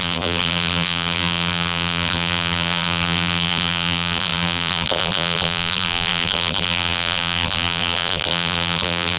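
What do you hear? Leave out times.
An engine running steadily in the background as a low, slightly wavering hum, with scattered sharp clicks and ticks over it.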